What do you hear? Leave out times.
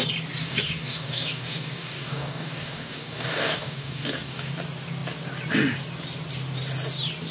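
People eating a rice-and-curry meal with their hands: chewing, lip smacking and the squish of rice being mixed, with a few light clicks, over a steady low hum.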